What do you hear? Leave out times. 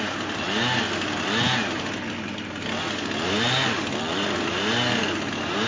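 A compact tractor's engine idling steadily.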